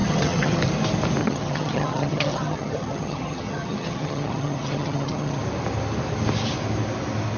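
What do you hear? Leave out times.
Wire shopping cart rolling over a concrete store floor: a steady low rumble with a few sharp clicks and rattles, and muffled voices in the background.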